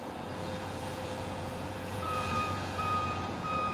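Construction machine's backup alarm beeping at a steady pace, about three beeps every two seconds, starting about two seconds in, over the steady drone of its running engine.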